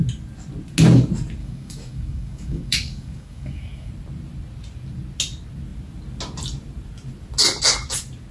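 Crab shell being handled and cracked by hand while eating: scattered sharp clicks and knocks, the loudest about a second in, with a quick cluster of clicks near the end.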